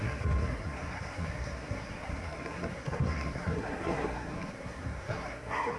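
Dancers' feet thudding and shuffling on a stage floor in an irregular pattern, with the loudest thud about half a second in.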